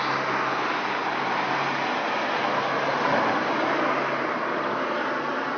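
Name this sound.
vehicle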